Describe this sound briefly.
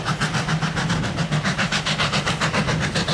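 Port Talbot Railway / Great Western 0-6-0ST saddle tank steam locomotive No. 813 working past with a rapid, even beat of exhaust chuffs. Its train of coaches follows, wheels clicking and knocking over the rail joints, the sound easing off as the train draws away.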